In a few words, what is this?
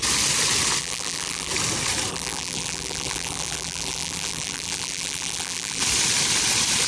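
water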